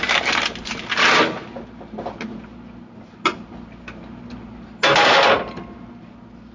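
Cookware being handled: short scraping and clattering noises from pots and utensils, the loudest about five seconds in, over a low steady hum.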